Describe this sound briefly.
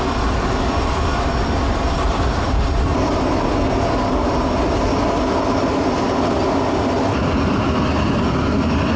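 Jet aircraft turbine noise running steadily and loud, a constant rumble and whine whose tone mix shifts a few times.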